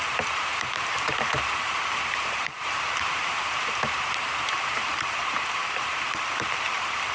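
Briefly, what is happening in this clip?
Heavy rain falling on a creek's surface and the surrounding forest: a steady hiss dotted with many sharp ticks of single drops close by.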